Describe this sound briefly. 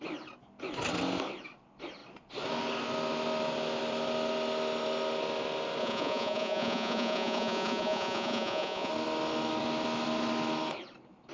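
Small electric pressure washer running, its motor and pump giving a steady whine while the spray gun jets water onto an air-conditioner evaporator coil.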